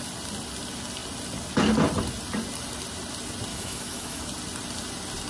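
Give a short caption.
Diced tomato, green pepper and onion frying in hot oil in a pot.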